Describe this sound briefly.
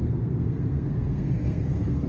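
Cars and pickup trucks passing one after another in slow traffic, engines running.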